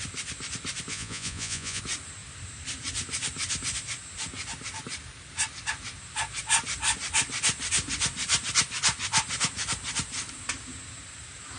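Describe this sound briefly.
A small hand tool scrubbing quickly back and forth on watercolour paper: fast, faint scratching strokes in spells.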